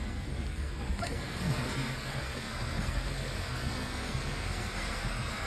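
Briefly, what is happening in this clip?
Suzuki Jimny engine running under load as it crawls through a rocky creek, heard from inside the cab, with water splashing against the vehicle.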